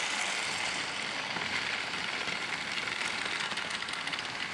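Motorised TrackMaster toy trains running steadily on plastic track close by: the small electric motors and wheels make a constant mechanical whir.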